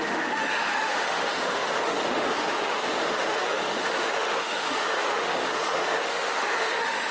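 Amtrak passenger train led by a Siemens Charger diesel locomotive passing at speed: wheels clattering over the rail joints and the rush of the coaches going by, ending as the last car clears near the end.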